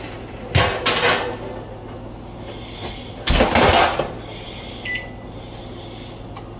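A metal sheet pan clanks as it is pulled off the oven rack. A few seconds in, the oven door is shut with a loud thud. The pan is then set down on the stovetop with a short clink that rings briefly.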